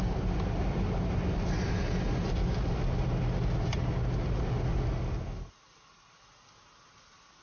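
Steady engine and tyre drone from inside the cabin of a Toyota Land Cruiser on mud-terrain Mickey Thompson Baja Claw tyres cruising on pavement, with a low hum and one sharp click about four seconds in. The sound cuts off suddenly near the end, leaving near silence.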